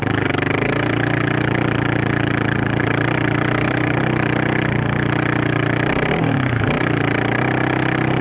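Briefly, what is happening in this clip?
Honda TRX700XX sport ATV's single-cylinder four-stroke engine, fitted with an FMF exhaust, running under throttle with its pitch rising and falling as the rider works the throttle.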